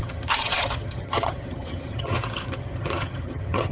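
Close-up crunch of a tortilla chip dipped in cheese sauce being bitten: two loud crunches in the first second and a half, then softer crunchy chewing.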